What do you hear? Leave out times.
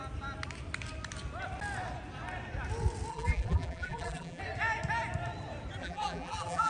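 Footballers calling and shouting to each other in short bursts during a rondo passing drill, with occasional thuds of a football being kicked, over a steady low rumble.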